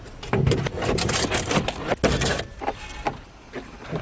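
Metal parts of a wrecked light plane rattling, clanking and scraping as they are wrenched by hand. There is a dense clatter of knocks in the first half-second to three seconds, then a few scattered knocks.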